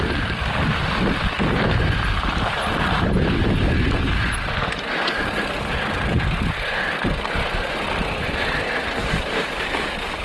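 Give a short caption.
Mountain bike rolling over dirt and loose gravel.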